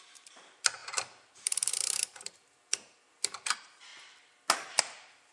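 Ratchet wrench clicking in a quick run about one and a half seconds in as a lock nut is tightened, with single sharp metal clicks and clinks of tools before and after it.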